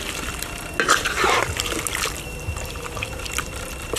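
Wooden spatula stirring a thick fish soup in a pan, with wet sloshing and light knocks of the spatula against the pan; the sharpest knock comes about a second in.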